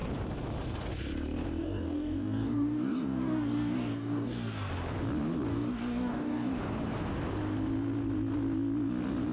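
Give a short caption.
KTM four-stroke single-cylinder dirt bike engine heard on board, its note climbing and dropping again and again as the throttle is opened and closed along a dirt track.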